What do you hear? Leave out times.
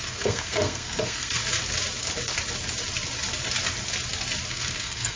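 Eggs sizzling in oil in a nonstick frying pan while a spatula breaks them up, its strokes scraping and tapping against the pan at irregular intervals over a steady hiss.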